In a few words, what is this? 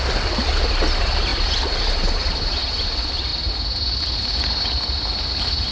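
insect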